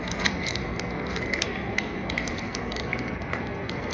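Plastic-and-foil blister pack of paracetamol tablets crackling and clicking in the hands as the tablets are pressed out, a few light clicks mostly in the first half, over a steady room hum.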